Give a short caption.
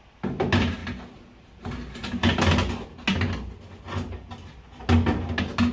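Knocks and clatter of a metal baking tray being handled and set into an oven, over a low steady hum.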